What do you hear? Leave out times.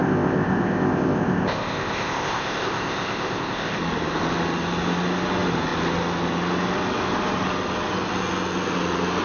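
Kubota M6040SU tractor's diesel engine running steadily under load as it pulls a rotary tiller through deep, wet mud.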